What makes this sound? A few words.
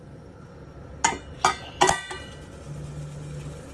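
pressure cooker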